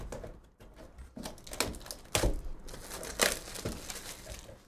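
Plastic shrink wrap being torn off a trading-card box and crinkled by hand, in irregular crackles and rips. The loudest tears come about two and a half and three and a half seconds in.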